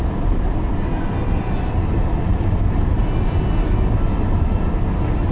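Steady low rumble of a car's engine and tyres on a snowy road, heard from inside the cabin while driving.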